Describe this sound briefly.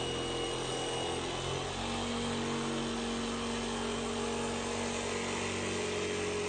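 Corded Porter-Cable jigsaw running continuously as its blade cuts through the top of a plastic 55-gallon drum.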